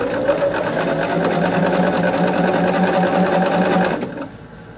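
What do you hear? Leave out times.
Bernina sewing machine stitching a seam through quilt fabric.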